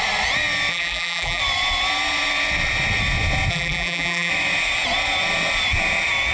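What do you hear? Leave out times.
Stanley hydraulic chainsaw running underwater, cutting into a wooden piling.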